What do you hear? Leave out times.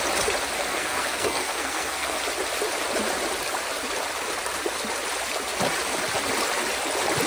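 Water rushing steadily through a channel cut in a beaver dam as the pond behind it drains, with a few faint knocks.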